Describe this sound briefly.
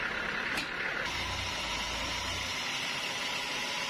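Sawmill engine running steadily at idle while the log is being positioned.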